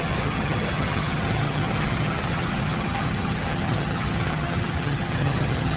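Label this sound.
tractor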